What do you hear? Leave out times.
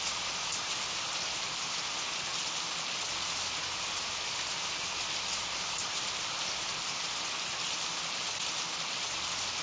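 Steady rain falling: an even hiss with scattered small drop ticks, unchanging throughout.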